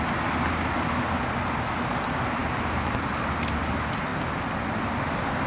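Steady hum of road traffic, with light, scattered high clicks and jingles from a dog's metal chain collar.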